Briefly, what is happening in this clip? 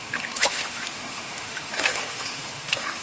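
Shallow muddy water splashing and sloshing in irregular bursts as bare hands grab at catfish thrashing in it, over a steady trickle of flowing water.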